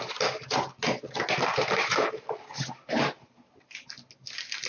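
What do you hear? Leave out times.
Rustling and crinkling of a hockey card box and its card packs being handled and opened, with many irregular small clicks and taps.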